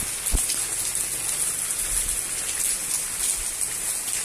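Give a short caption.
Heavy monsoon rain falling steadily on trees and ground: an even hiss with many small scattered drop ticks.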